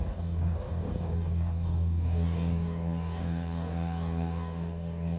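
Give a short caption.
Small outboard motor on an open boat running steadily at high speed.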